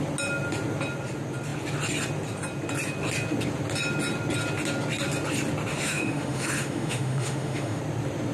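A metal spoon stirring a thick spice paste in a bowl. There is one clink with a short ring about half a second in, then repeated scrapes and clinks of the spoon against the bowl for several seconds, tailing off near the end.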